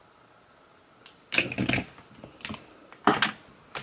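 Makeup brushes and products clicking and clattering as they are put down and picked up: a few short bursts of clicks, starting about one and a half seconds in.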